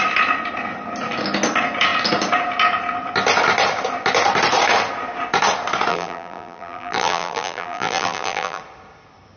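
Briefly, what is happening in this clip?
Marbles rolling and clattering down a plastic and wooden marble run, with many quick clicks and knocks, and a steady whir as they circle a wooden funnel.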